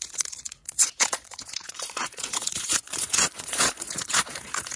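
Foil wrapper of a Pokémon trading card booster pack being torn open and crinkled in the hands: a dense run of irregular, sharp crackles and rustles.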